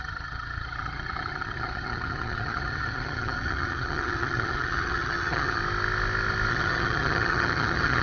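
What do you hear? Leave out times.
Motorcycle engine pulling away from a crawl and accelerating, its pitch rising steadily.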